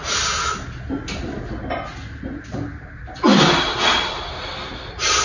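A person breathing in short, sharp, noisy bursts, with one loud forceful exhale about three seconds in.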